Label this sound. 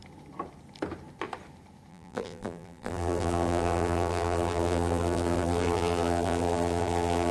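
espresso machine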